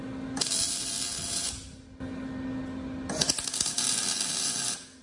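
Wire-feed welder laying two short tack welds on steel plate, each a burst of crackling arc hiss lasting a second or so, with a steady low hum between them and after.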